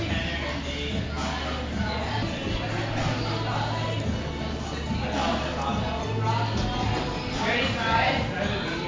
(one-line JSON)
{"title": "Boone, NC, USA - sense of place: coffee shop", "date": "2016-10-09", "latitude": "36.22", "longitude": "-81.68", "altitude": "985", "timezone": "America/New_York"}